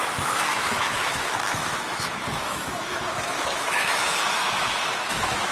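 Steady scraping hiss of hockey skate blades on rink ice, mixed with air rushing over a helmet-mounted camera's microphone, with a few faint clicks of sticks or puck in the play.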